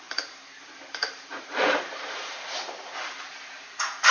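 A few sharp clicks at a computer, then a louder, denser rustle of clicks and noise near the end.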